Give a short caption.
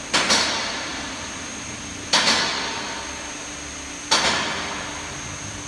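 Celette Rhone XL collision-repair bench lifting under load.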